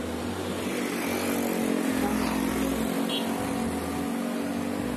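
Street traffic dominated by small motorcycles and scooters riding past, engines running steadily, with the loudest pass about two seconds in.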